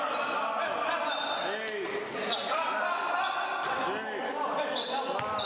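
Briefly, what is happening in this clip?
A basketball bouncing on a gym floor amid indistinct players' voices and calls, echoing in a large gymnasium.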